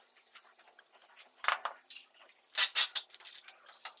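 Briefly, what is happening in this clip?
Steel hand trowel scraping and tapping on a wet sand-cement mortar bed, in short irregular strokes with pauses between them.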